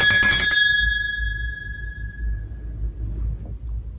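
Small brass hand bell shaken rapidly for under a second, then left to ring out, its tones fading away over about two seconds.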